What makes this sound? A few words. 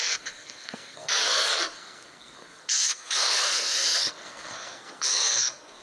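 breathing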